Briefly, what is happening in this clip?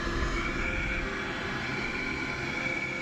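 Piranha PVC-4005 12-volt, 60-watt handheld car vacuum running steadily with its narrow crevice nozzle fitted: a constant motor hum under the rush of sucked air.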